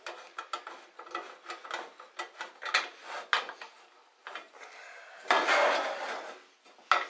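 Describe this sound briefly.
A hand nut driver turning screws back into a high bay light fixture's housing, with many small metallic clicks, scrapes and clatters as the parts are handled on a table.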